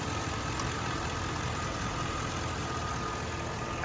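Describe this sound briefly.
2006 Chevrolet Avalanche's Vortec V8 idling steadily, heard from the open engine bay, about a minute into a cold start.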